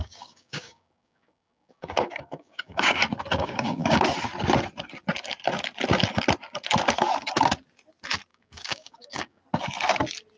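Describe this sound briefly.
Cardboard hobby box of Panini Playoff football card packs being opened and emptied by hand: irregular tearing and crinkling of cardboard and foil pack wrappers.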